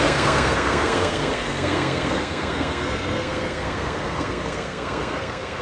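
Road traffic noise: a vehicle sound fades over the first few seconds, leaving a steady hum of distant traffic.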